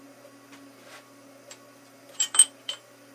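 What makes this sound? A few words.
milling machine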